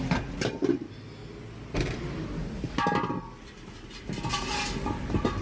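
Knocks and clanks of a steel LPG gas cylinder being lifted out of a car and set down on a tiled floor. The loudest clank, about three seconds in, rings briefly.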